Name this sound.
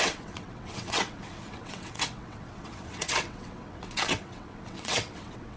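seaweed sheet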